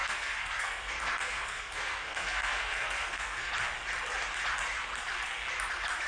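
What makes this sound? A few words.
table tennis ball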